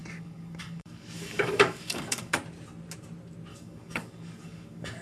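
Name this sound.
cabinet panel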